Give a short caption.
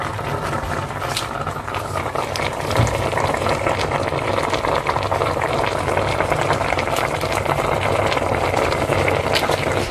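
Steady hiss from the stove, with scattered small clicks and rustles from seasoning sachets and the pot being handled.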